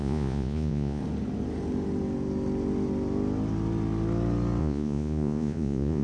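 Can-Am Renegade ATV engine under throttle. Its pitch climbs steadily for a few seconds, drops sharply about four and a half seconds in, then rises and falls unevenly with the throttle.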